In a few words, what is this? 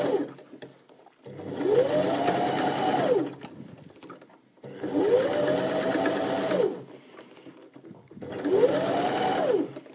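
sewing machine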